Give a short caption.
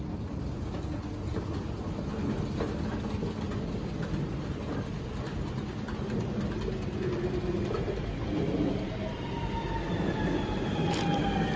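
Nanjing Metro train pulling into an underground station.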